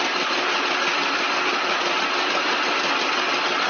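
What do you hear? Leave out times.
Rope braiding machines running, their bobbin carriers circling and the gear works making a loud, steady mechanical clatter.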